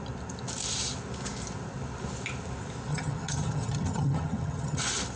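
Soft, intermittent chewing and crunching of fried chicken, with a few small clicks and a dull knock about halfway through.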